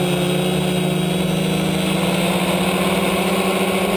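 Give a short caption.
Close, steady drone of an F450 quadcopter's four electric motors and propellers, heard from the camera on its frame, with air rushing past.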